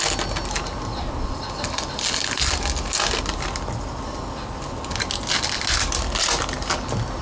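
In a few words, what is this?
card pack wrapper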